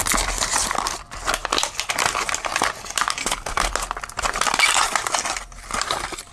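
Plastic blister packaging and its card backing crinkling and crackling as a carded Matchbox diecast car is opened, with dense small clicks and crackles throughout; it dies down near the end.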